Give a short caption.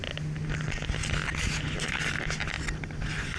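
A RIB's engine running with a steady low hum.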